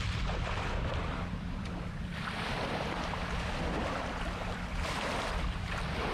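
Surf waves breaking and washing up the beach, two swells louder than the rest, about two and a half and five seconds in, over low wind rumble on the microphone.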